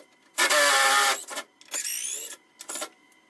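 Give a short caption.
RIDGID cordless driver spinning out headlight mounting screws in four short runs, the third rising in pitch as the motor speeds up.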